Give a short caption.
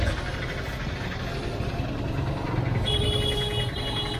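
Motorcycle engine running at low speed in slow, congested traffic, with a steady low rumble.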